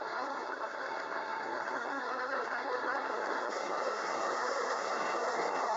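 Keio Line electric commuter train running along the platform: a steady rushing noise that slowly grows louder, with a thin rising whine starting near the end.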